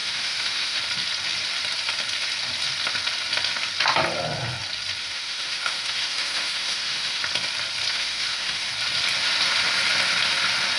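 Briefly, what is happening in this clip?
Pieces of liver frying in a wide pan on a gas stove.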